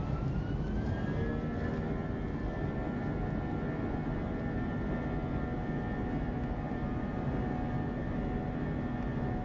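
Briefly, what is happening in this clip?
Airbus A321 jet engines spooling up for takeoff, heard from inside the cabin.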